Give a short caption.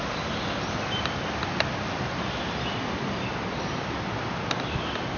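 Steady outdoor ambient hiss high above a wooded creek, with faint high bird chirps and a few sharp clicks.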